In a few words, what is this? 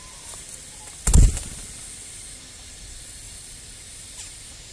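insect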